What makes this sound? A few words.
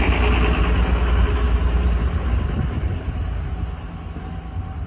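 truck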